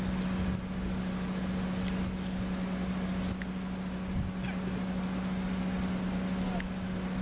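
An engine running at a steady, unchanging speed with a constant low hum.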